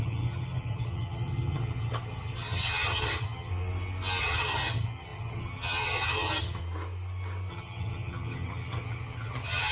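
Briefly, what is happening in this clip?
Chicago Electric electric chain sharpener's motor running with a steady hum.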